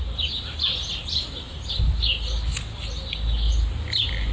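Small birds chirping repeatedly, over a low rumble.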